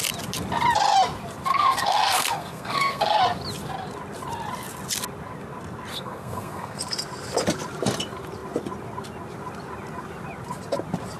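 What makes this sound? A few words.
chicken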